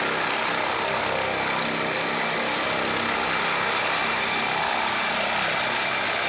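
Helicopter lifting off: loud, steady rotor and engine noise with a thin, high whine on top.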